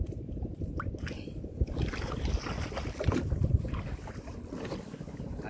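Gill net hauled by hand out of the water over a boat's side, with water splashing and dripping and small clicks of handling, over low wind rumble on the microphone.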